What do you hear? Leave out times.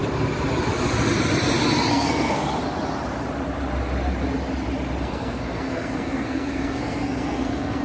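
Road traffic: a steady engine and tyre hum.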